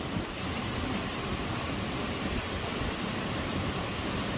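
Steady rushing of surf breaking along the beach, mixed with wind, an even wash of noise without any distinct events.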